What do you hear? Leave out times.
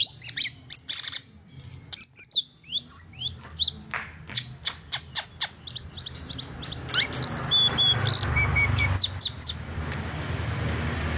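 Long-tailed shrike (cendet) calling in a rapid, chattering stream of sharp notes, the lure call used to draw in wild shrikes.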